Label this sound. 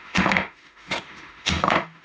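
knocks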